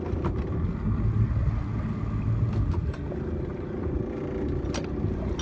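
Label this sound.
boat motor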